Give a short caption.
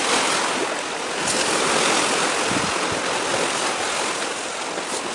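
Sea waves washing in, with wind rushing over the microphone.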